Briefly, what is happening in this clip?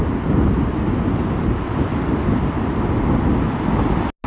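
Car driving in traffic.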